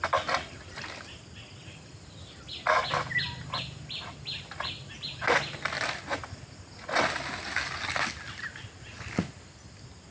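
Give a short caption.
Oil palm fronds being cut with a long pruning pole: scattered sharp cracks and snaps as the blade works into the frond bases.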